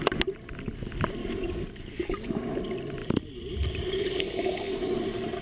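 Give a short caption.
Muffled underwater sound picked up by a camera below the surface.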